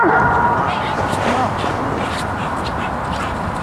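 A dog gives one loud, short bark about a quarter second in, then whines faintly.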